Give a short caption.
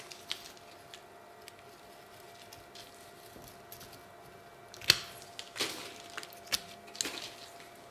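Pruning cutters snipping through Japanese black pine branches.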